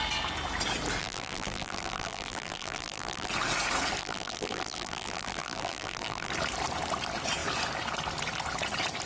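Thick chicken curry gravy bubbling and crackling in a pan on the fire, a steady wet sputter, while a metal spatula stirs through it.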